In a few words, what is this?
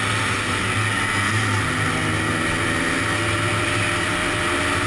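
ATV engine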